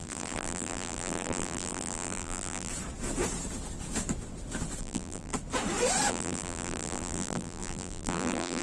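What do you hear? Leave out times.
Two-way YKK zipper on a goose-down sleeping bag being run by hand in a series of irregular strokes, mixed with the rustle of its thin 20D polyester shell being handled.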